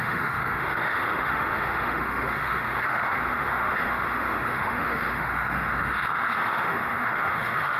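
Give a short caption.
Boat at sea.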